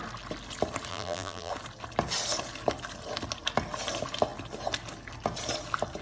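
Wooden spoon stirring a thick milk and tikhur pudding in a non-stick kadhai, with irregular knocks and scrapes against the pan. A sharp knock comes about a third of half a second in.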